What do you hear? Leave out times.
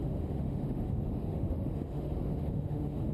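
BMW E36 318i four-cylinder engine heard from inside the cabin, accelerating hard from a standing start and revving up.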